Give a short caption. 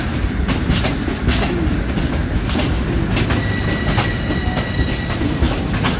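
Long Island Rail Road Bombardier M7 electric commuter cars rolling past, wheels clattering over rail joints in a steady run of clicks over a low rumble and hum.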